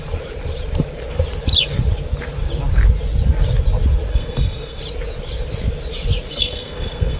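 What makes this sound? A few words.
bird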